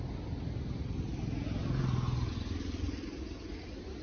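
Steady low rumble of canal water pouring through open sluice gates. A vehicle engine passes close by, loudest about two seconds in, then fades.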